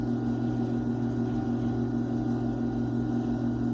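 Electric potter's wheel running at a steady speed, a constant motor hum.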